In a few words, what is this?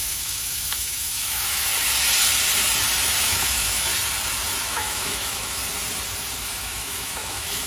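frying pan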